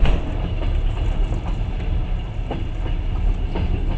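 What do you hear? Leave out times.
Passenger train running slowly along the track, heard from inside the carriage.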